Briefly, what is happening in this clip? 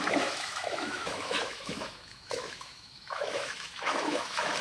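Hands splashing and sloshing through shallow muddy pond water while feeling for fish. The splashing comes in irregular bursts.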